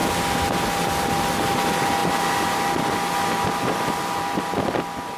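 Motorboat running at speed while towing water skiers: a steady rush of engine and wake noise with wind buffeting the microphone in short knocks, fading down near the end.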